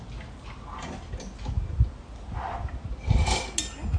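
Stainless-steel rotisserie fork being slid along the spit rod and pushed into the meat: soft scraping and handling noise, then a few sharp metallic clicks with a brief ringing in the last second and a half.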